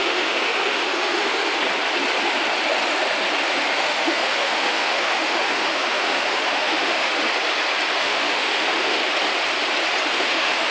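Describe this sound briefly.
Steady rush of a stream or small waterfall in the ravine below, slowly growing louder.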